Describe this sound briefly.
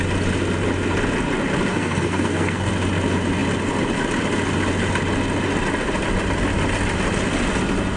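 Kubota DC-70 Plus crawler combine harvester running steadily while it cuts and threshes rice: a constant low engine drone with a dense mechanical rush over it.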